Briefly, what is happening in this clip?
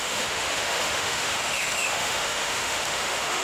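Short chirps and calls of small songbirds over a steady outdoor hiss.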